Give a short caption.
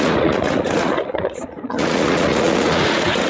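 Aerial fireworks going off in rapid, dense volleys of bangs and crackling, in three long stretches that each start suddenly, with short lulls between them.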